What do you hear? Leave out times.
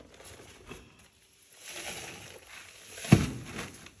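Corded drill with a paddle mixer stirring a bucket of tiling mortar, its motor whine wavering in pitch as the paddle loads. It runs in three short spurts, with one sharp knock between them.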